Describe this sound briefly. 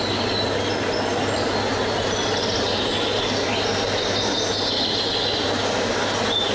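Forest birds chirping and singing over a steady hiss of wind through the trees.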